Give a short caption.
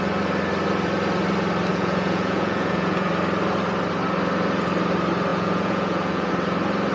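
Small fishing boat's engine running steadily at speed under way, a constant drone with a rushing hiss of wake and wind over it.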